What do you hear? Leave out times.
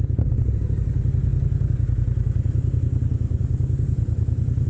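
Yamaha MT-07's 689 cc parallel-twin engine, heard raw without wind noise, idling in stopped traffic.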